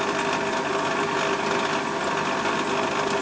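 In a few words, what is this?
electric motor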